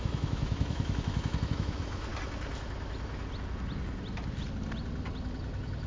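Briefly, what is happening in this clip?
Motorcycle engines idling at a standstill.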